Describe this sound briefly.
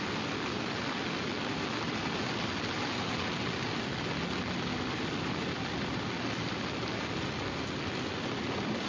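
Steady rain falling on a river's surface, an even, unbroken hiss.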